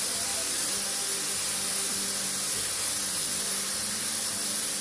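Steady hiss of a compressed-air paint spray gun spraying automotive paint onto a car body.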